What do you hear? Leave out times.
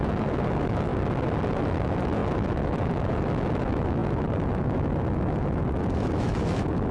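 Electric motor and propeller of a Banshee FPV flying wing, heard through its onboard camera.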